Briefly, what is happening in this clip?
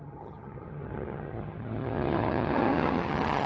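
Jet noise from the Blue Angels' six F/A-18 Super Hornets flying over in formation, with twin turbofan engines on each jet.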